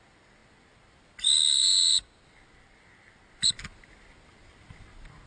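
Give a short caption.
Dog-training whistle.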